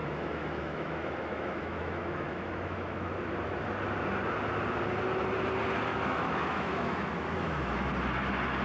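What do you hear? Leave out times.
Twin ALCo WDM-3A diesel locomotives running in the distance.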